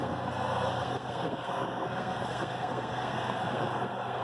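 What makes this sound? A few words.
tractor engine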